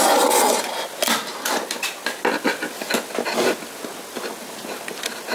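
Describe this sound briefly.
Hands handling a small plastic toy figure and a wooden box on a tabletop.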